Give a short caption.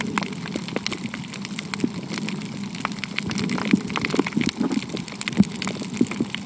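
Muffled underwater ambience picked up by a submerged camera: a low rumble of moving water with scattered clicks and crackles throughout and a few sharper knocks.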